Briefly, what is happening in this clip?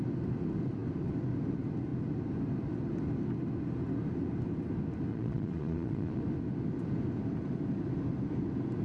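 Steady low rumble of engine and airflow noise inside the cabin of a Boeing 737-800, heard from a window seat over the wing as the jet descends on approach with its flaps extended.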